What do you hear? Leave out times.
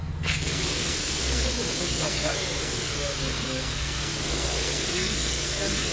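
Single-disc rotary floor machine running steadily as its pad scrubs shampoo foam into a wet wool rug: a steady hum over a constant wash of noise.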